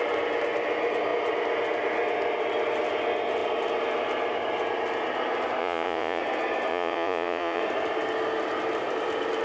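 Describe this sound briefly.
Long O scale three-rail model freight train rolling by, with a steady rumble and clatter of metal wheels on the track.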